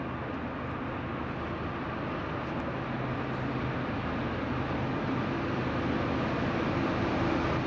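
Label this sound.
freight train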